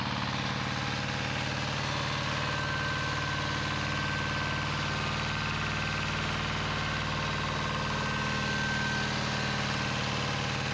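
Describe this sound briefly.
Two-cylinder engine of a 30 hp Pasquali 425 compact 4x4 tractor running at a steady speed while pulling a plough.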